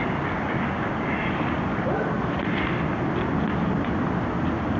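Steady background noise of an urban underpass, broken by three sharp knocks spread across the second half.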